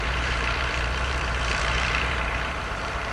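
Four-wheel-drive County tractor's engine running steadily, a low drone with no sharp events, easing slightly near the end.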